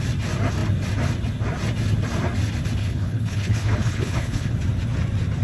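HydroSpray Rainmaker touch-free car wash spraying water and soap against the car's windows and body, heard from inside the car as a steady hiss over a low hum.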